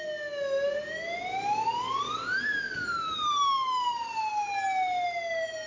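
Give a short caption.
Tata fire engine's siren wailing loud and close.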